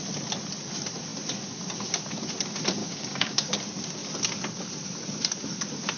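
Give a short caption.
Pea- to quarter-sized hail pelting a hot tub cover and wooden deck. It makes a dense, irregular clatter of sharp ticks over a steady hiss, with a few harder strikes standing out.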